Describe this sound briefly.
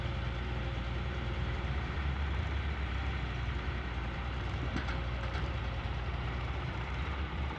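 Diesel engines of an excavator and several idling farm tractors running steadily together.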